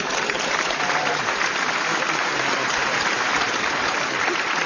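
Theatre audience applauding: a dense, steady clatter of many hands clapping.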